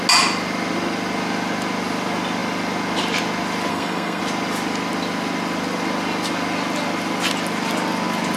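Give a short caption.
A steady low hum runs throughout.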